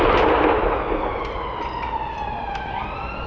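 A 105 mm light gun fires a blank salute round right at the start, its boom rolling and echoing away over the next couple of seconds. A siren wails in the background, its pitch sinking slowly and then rising again near the end.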